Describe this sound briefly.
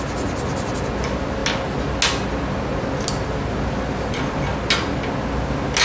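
A few scattered sharp clicks and taps of colouring pens and pencils being handled on a tabletop, about seven in all, over a faint steady background.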